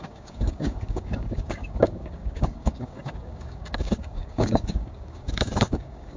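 A long screwdriver prying and scraping at the old seal-riding ring on a truck axle's pinion yoke: irregular metal clicks, scrapes and knocks, with a few louder clattering clusters in the second half.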